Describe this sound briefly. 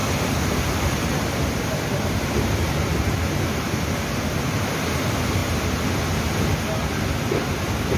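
Steady, loud rushing noise from a train crossing a bridge over a flooded river, heard from the carriage window: the train's running noise and the churning floodwater below blend into one even roar.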